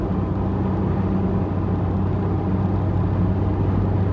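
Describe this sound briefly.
Steady driving noise of a Subaru Sambar kei truck cruising on an expressway.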